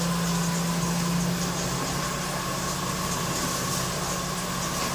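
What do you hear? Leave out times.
Underwater treadmill for dog hydrotherapy running with a steady mechanical hum.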